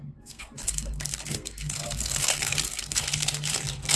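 Crinkly plastic wrapper of a trading-card pack being handled and pulled open by hand: a dense, continuous crackling that grows louder, with its loudest crackle near the end.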